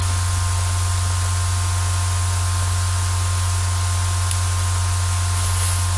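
Steady low hum with faint, steady higher tones above it and no other events.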